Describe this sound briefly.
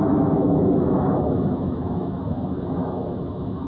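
Blue Angels jet flying over.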